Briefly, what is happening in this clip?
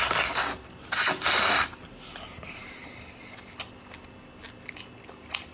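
Close-up eating of cold noodles.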